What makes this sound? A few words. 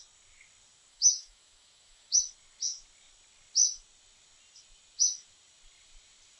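bird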